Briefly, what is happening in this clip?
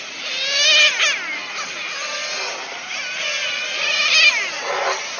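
Nitro-powered RC touring cars racing past, their small two-stroke glow engines whining high and sweeping up and down in pitch as they rev and pass.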